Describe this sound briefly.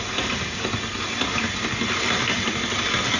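Hand-cranked pasta machine turning through its tagliatelle cutter: faint, irregular light clicking and rattling from the crank and rollers as the sheet of fresh egg pasta is cut into ribbons.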